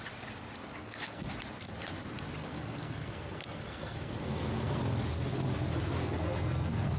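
Scattered clicks and rustles, as a small dog is chased across a lawn. From about halfway through, a low engine rumble of a motor vehicle builds and grows steadily louder, as if the vehicle is drawing near.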